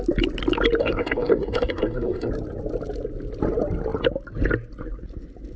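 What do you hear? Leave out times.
Water sloshing and gurgling around the camera of a diver swimming in the sea, with scattered small knocks and clicks.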